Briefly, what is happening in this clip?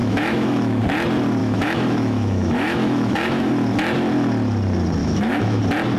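The Ice Charger's 500 hp V8 crate engine running loudly through a nearly unmuffled straight-pipe exhaust with double-walled tips.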